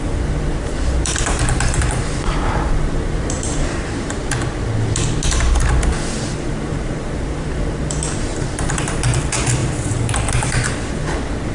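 Typing on a computer keyboard: short runs of keystroke clicks separated by pauses, over a faint low hum.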